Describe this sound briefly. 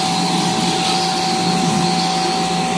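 Pressure washer running, its pump motor humming steadily under the hiss of the water jet spraying onto a window air conditioner's coil.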